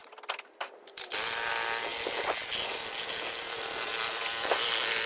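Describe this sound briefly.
Electric power tool motor running with a steady buzzing whine, in three runs.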